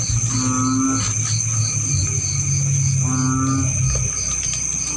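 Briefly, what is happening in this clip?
Night insects: a steady high-pitched drone with crickets chirping in fast pulse trains.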